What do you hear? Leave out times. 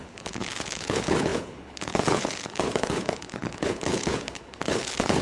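A 100-shot fan-pattern white strobe willow firework cake firing.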